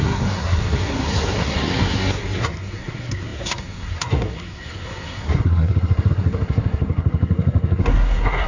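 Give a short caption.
Yamaha R15M's single-cylinder engine running loudly through an aftermarket SC Project exhaust, with a rapid, even exhaust beat.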